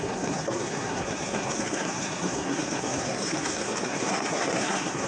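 Water sloshing and trickling against the hull of a small fishing boat, with a faint steady low hum underneath.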